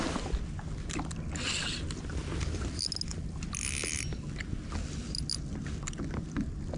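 Spinning reel being cranked as a hooked fish is reeled in on light braided line, with a few short hissing bursts in the middle over a steady low hum.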